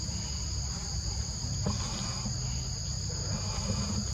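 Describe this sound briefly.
Forest insects droning steadily in two even high tones over a low rumble.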